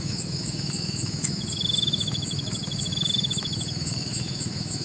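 Dusk insect chorus: crickets and other insects calling in steady, high-pitched bands with regular chirps, and a faster pulsed trill starting about one and a half seconds in and running for about two seconds, over a low steady background noise.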